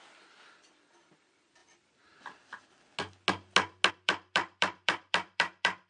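Objective bell of a U.S. Optics SVS 1-6X rifle scope used as a hammer, driving a nail into a wooden board. Two light taps come first, then from about three seconds in a quick, even run of about a dozen blows, about four a second.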